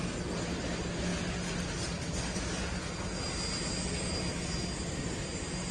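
Steady engine din of an airport apron with a constant low hum, the sound of idling ground vehicles and aircraft engines.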